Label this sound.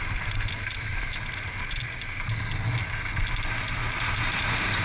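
riding noise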